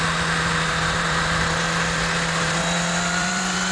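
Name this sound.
car interior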